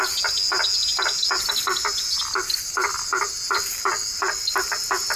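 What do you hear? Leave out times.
A chorus of frogs calling.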